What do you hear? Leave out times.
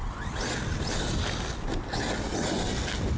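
1/8-scale Arrma Kraton EXB RC truggy running off-road on its Max6 brushless system, the motor's whine rising and falling with the throttle. Scattered sharp clicks of grit and stones are heard under heavy wind rumble on the microphone.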